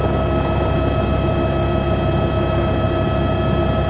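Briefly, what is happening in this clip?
Helicopter engine and rotor noise heard from on board: a steady drone with several high steady tones over a low hum.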